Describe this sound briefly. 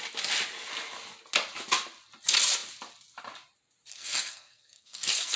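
Clear plastic food wrap crinkling and rustling in irregular bursts as it is handled over a pot.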